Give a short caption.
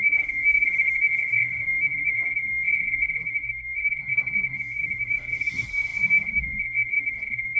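W1AW's RTTY (radio teletype) signal heard through a Yaesu FTdx10 transceiver: a steady warble that flips rapidly between two close tones just above 2 kHz as the Baudot characters are sent.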